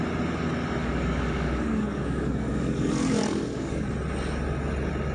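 A light cargo truck's diesel engine running steadily under way, with road noise. An oncoming car passes in a brief whoosh about halfway through.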